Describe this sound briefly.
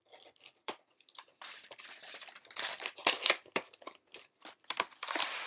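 Scissors cutting into a makeup package and the packaging crackling and tearing open: a few separate sharp snips and clicks.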